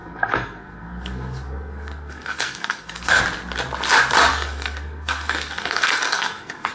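A hockey card pack's shiny wrapper being torn open and crinkled by hand, with a run of crackling from about two and a half seconds in until just before the end. A light tap comes about half a second in.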